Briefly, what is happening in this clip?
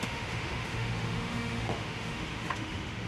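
A few sharp knocks and clicks of work on a scooter, heard over a steady low hum.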